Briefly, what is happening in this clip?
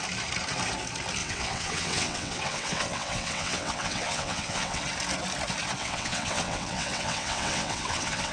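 Spring water rushing and splashing down in a steady, unbroken stream.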